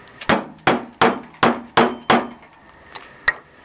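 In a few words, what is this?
angle grinder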